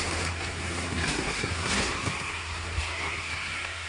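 Steady low hum of an airblown inflatable's blower fan running, with a few faint rustles and knocks of the nylon fabric being handled.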